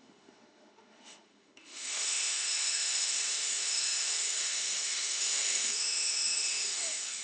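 Small bench belt grinder switched on about one and a half seconds in, running with a steady hum while a steel knife blade is ground against its belt with a loud hissing rasp. It is switched off near the end, its pitch falling as it winds down.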